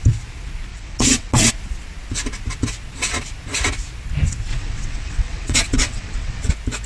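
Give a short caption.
Felt-tip permanent marker scratching on paper in quick, irregular strokes as wrong answers are crossed out and corrections written.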